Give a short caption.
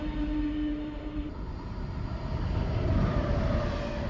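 Deutsche Bahn ICE high-speed train approaching and running past along the platform.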